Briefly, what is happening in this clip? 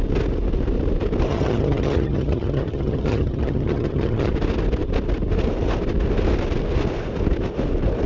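Wind buffeting the microphone of a Honda ADV 150 scooter at riding speed, a loud, steady low rumble with the scooter's running and road noise underneath.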